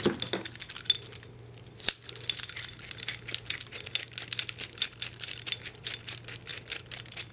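Steel gear puller parts, its forged jaws, bolts and yoke, clinking and rattling against each other as they are handled and fitted together. There is a sharp knock at the very start, then a quick run of many light metal clinks from about one and a half seconds in.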